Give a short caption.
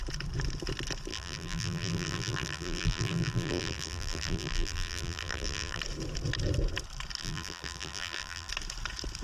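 Underwater sound on a tropical coral reef at night: dense, steady crackling of snapping shrimp over a low rumble of moving water.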